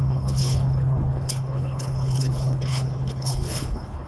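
Shovels scraping and digging into dry sand in a string of short, irregular scrapes, over a steady low hum that stops near the end.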